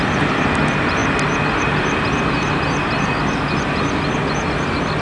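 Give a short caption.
Fairchild A-10 Thunderbolt II jets taxiing, their twin General Electric TF34 turbofans running at low power as a steady jet rush and whine.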